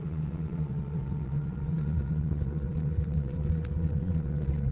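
Airbus A321 jet engines spooling up for the takeoff roll, heard inside the cabin over the wing: a deep, steady rumble with a thin whine that slowly rises in pitch as the level builds.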